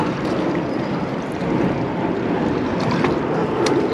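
Steady rushing noise of river water flowing over rocks, with wind on the microphone. A couple of small clicks near the end as a white perch is handled and unhooked.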